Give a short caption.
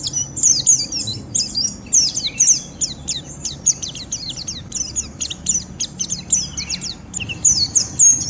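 White-eyes (pleci) twittering in a dense, rapid stream of high chirps that slur downward.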